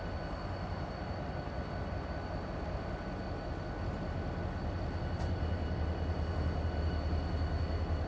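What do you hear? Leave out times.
Ex-Cedar Bay GP45 diesel locomotive running light at low speed onto a turntable.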